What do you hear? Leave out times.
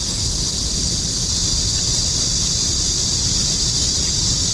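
Steady outdoor ambience: wind rumbling on the microphone under a constant high-pitched hiss.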